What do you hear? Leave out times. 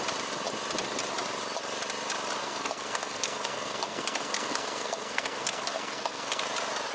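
Tobacco transplanter working: its cup-feed planting mechanism clatters in a dense, steady rattle over the drone of its engine.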